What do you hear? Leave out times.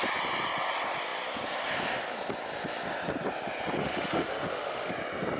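Radio-controlled model jet flying, its engine a loud, steady rush and whine whose pitch sweeps up and down as it passes.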